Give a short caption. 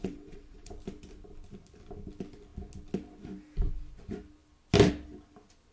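Small plastic and metal parts of a Nokia 3310 handled and pressed together on a table: scattered light clicks and rattles.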